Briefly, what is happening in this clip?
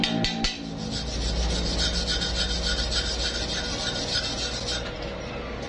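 Stick welder striking short tack welds on thin steel angle against square tube.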